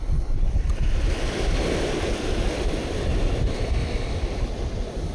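Wind gusting across the microphone with an uneven low rumble, and the wash of waves on the shore swelling in about a second in.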